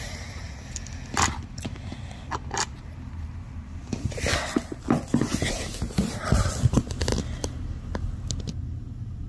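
Plastic LEGO pieces handled and set down on a wooden floor: scattered sharp clicks and knocks with scraping and rustling, thickest from about four to seven and a half seconds in.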